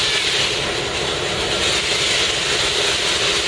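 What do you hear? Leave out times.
Diesel locomotive engine running with a steady hiss.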